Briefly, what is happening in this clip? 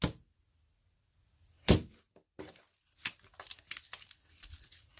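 Blue slime squeezed, slapped and scrunched roughly by hand, giving quick runs of sharp pops and clicks with short pauses between handfuls.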